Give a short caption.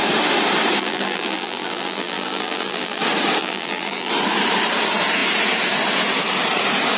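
Steady rushing hiss of the high-pressure water jet from a FOREDE PSKDY remote-control fire water monitor's nozzle, spraying continuously.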